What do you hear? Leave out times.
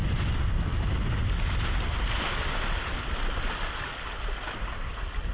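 Wind buffeting the microphone over water rushing and splashing along a windsurf raceboard's hull as it sails.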